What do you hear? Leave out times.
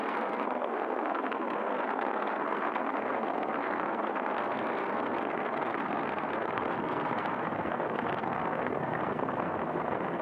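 Small boat's outboard motor running steadily at speed, heard within the rush of the churning wake and wind on the microphone.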